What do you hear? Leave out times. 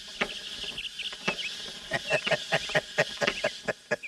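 Chickens clucking in a quick run of short calls, with small birds chirping higher up.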